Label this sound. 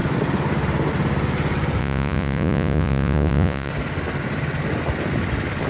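tractor engine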